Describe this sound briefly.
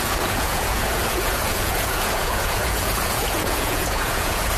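Steady rushing noise that sounds like flowing water.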